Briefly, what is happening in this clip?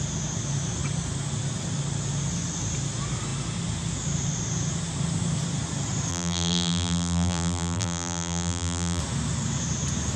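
Steady background noise.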